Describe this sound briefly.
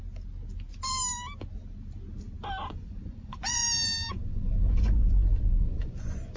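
A young kitten meowing again and again in thin, high-pitched cries, about seven in all, the later ones longer. A low rumble runs underneath.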